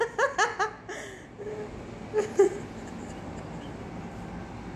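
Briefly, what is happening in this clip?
A person laughing.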